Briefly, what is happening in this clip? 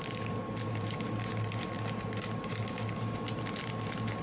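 Diamond-painting tools and their plastic bag being handled and packed away: a run of irregular light clicks and crinkles over a steady low hum.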